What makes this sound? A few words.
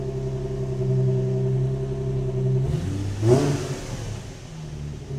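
car engine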